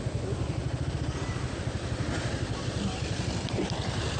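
Small motorbike engine running at a steady speed while riding, with a rapid, even low pulsing. A few short, sharp clicks come near the end.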